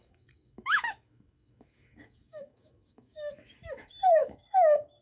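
White husky whining: one rising whine about a second in, then a run of short, falling whines that grow louder, the two loudest near the end.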